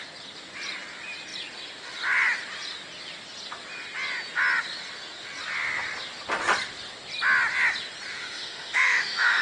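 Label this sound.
crow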